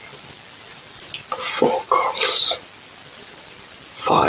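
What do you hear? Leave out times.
A man whispering softly in short phrases separated by quiet gaps, counting goals one by one.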